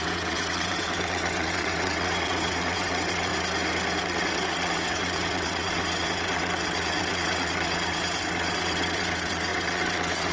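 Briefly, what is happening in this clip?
Milling machine end mill cutting a flat into a heat-treated steel shank: a steady motor hum under the continuous scraping noise of the cut, which goes pretty hard through the hardened metal.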